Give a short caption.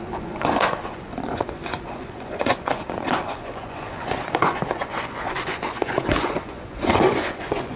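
Small cardboard box being torn and pulled open by hand, its card and packaging crackling with irregular sharp snaps and clicks.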